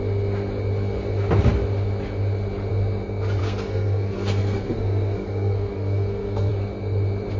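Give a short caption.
Household refrigerator's compressor running just after starting up.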